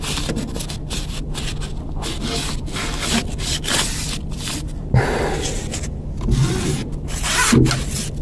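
Irregular rustling and rubbing as the printer's carriage shaft is wiped clean of ink, with a single knock about four and a half seconds in.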